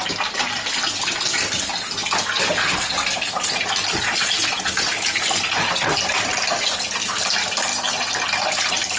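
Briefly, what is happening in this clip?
Water pouring and splashing in a stainless steel kitchen sink as a wet cat is rinsed by hand.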